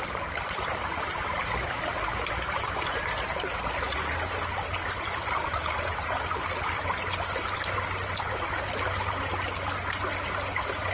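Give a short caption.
Shallow stream running over rocks: a steady babble of water with scattered faint clicks.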